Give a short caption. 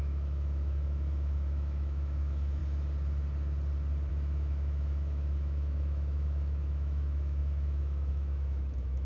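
A car driving at steady speed: a constant low engine and road drone with no marked revving.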